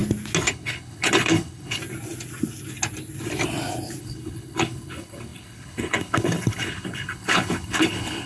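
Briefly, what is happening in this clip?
Irregular clicks, knocks and light rattles of a wire-mesh rabbit cage and its wooden frame being handled, with its wire door being worked open.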